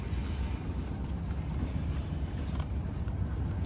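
Steady low rumble and hiss of market background noise, with a few faint clicks.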